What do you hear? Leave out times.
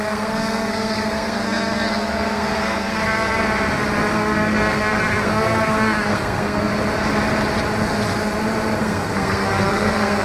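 Multirotor drone's electric motors and propellers buzzing steadily, a whine of many tones whose pitch wavers slightly as the motors change speed.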